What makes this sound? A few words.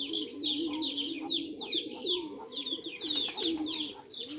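pigeon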